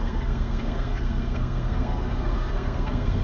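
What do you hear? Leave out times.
Steady low hum of a truck engine running, heard inside the cab.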